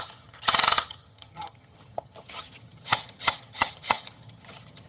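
Airsoft electric rifles firing two short full-auto bursts of rapid clicks in the first second. Several single sharp clicks follow, about a third of a second apart.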